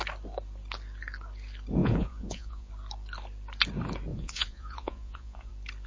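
Dried edible clay being bitten and chewed right at a close microphone: scattered sharp, gritty crunches, with two longer and louder chewing sounds about one and a half and three and a half seconds in. A steady low electrical hum runs underneath.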